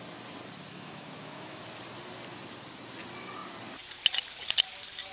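Steady hiss of outdoor background noise, then, from about three and a half seconds in, a handful of sharp metallic clicks as a slackline ratchet is worked by hand while the webbing is threaded through it.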